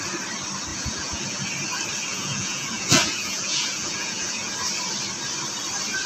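Steady background hiss with one sharp knock on a ceramic mixing bowl about two and a half seconds in, and a fainter click near the end.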